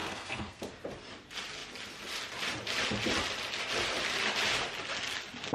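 Plastic packaging crinkling and rustling as a wrapped stroller rain cover is pulled out and handled, with one sharp knock near the end.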